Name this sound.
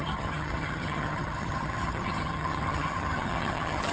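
vehicle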